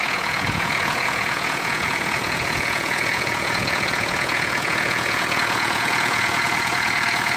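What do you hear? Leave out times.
Detroit Diesel 6.2-litre V8 diesel idling steadily with its even diesel clatter, heard close up in the open engine bay.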